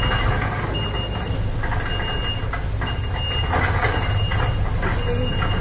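A back-up alarm beeps about once a second over the low, steady rumble of a heavy diesel truck engine moving slowly.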